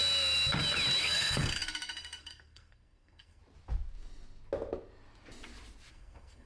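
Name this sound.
cordless drill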